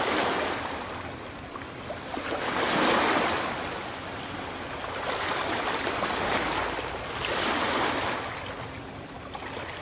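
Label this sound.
waves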